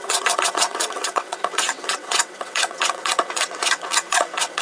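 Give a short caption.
Kitchen knife slicing raw chicken breast on a wooden cutting board: the blade taps the board in many quick, irregular strokes.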